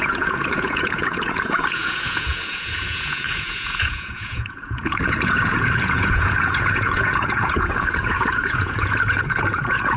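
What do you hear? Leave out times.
Scuba diver's breathing through a regulator underwater.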